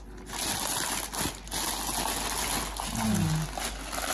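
Plastic mailing bag crinkling and rustling as hands pull it open around a cardboard box, with a short vocal sound from a person about three seconds in.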